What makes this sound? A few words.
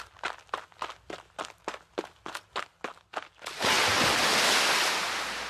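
footsteps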